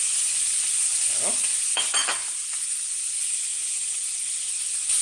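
Raw minced meat and chopped onion sizzling steadily in a hot nonstick frying pan, the meat freshly added. A few sharp knocks about one and a half seconds in.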